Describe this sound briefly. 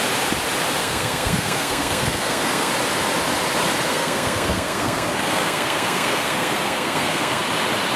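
Waterfall and the stream below it, white water rushing over rocks in a loud, steady rush. The tone shifts slightly a few times.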